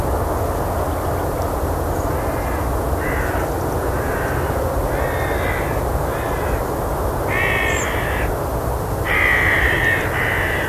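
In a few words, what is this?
crow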